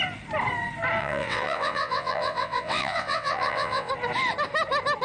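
A woman laughing heartily, high-pitched, in rapid repeated bursts that start about one and a half seconds in and keep going.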